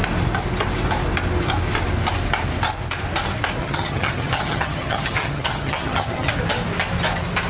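Horse's hooves clopping on the street pavement as a horse-drawn carriage walks past, a few sharp strikes a second, over a steady low rumble of vehicle engines idling in city traffic.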